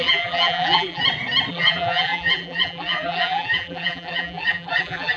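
Ayam ketawa (South Sulawesi laughing chicken) rooster crowing in its long laughing rhythm: a rapid, even run of short repeated 'ke-ke-ke' notes, about four a second.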